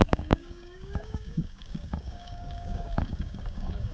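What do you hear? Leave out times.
Water heard through an underwater camera: a muffled low rumble of surge.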